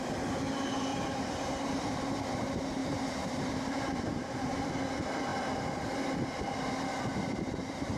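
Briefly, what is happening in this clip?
Intermodal freight train's container flat wagons rolling past at speed: steady heavy wheel-on-rail rumble with occasional sharp clicks.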